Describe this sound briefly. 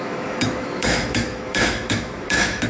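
Hammer blows on a steel round-bar ring pushed over a steel handle, driving it down to close the gap between its ends.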